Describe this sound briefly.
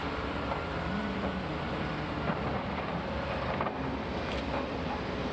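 Engines running steadily, their pitch shifting now and then, with a few sharp knocks.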